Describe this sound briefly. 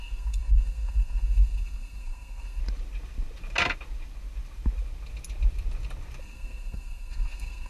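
Low rumble of gale wind buffeting the microphone aboard a small sailboat riding to a sea anchor, with a few sharp knocks from the boat.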